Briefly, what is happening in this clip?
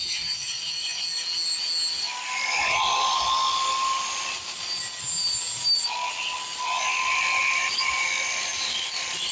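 Corded Ryobi angle grinder spinning up and running with a steady whine, its disc grinding on steel in stretches; the whine sags slightly when the disc bites.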